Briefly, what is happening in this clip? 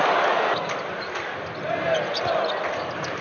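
Basketball game sound from the court.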